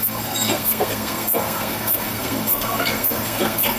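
Exercise bike in use: its moving parts squeak and tick about twice a second in time with the pedal strokes, over a steady low hum.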